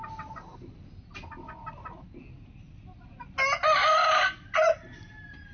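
Rooster crowing once, about three and a half seconds in: a loud crow of just over a second, ending in a short separate final note.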